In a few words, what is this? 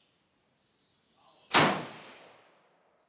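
rifle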